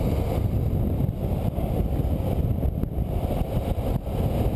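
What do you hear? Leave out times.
Longboard's urethane wheels rolling fast on asphalt, a steady loud roar, with wind rushing over the microphone.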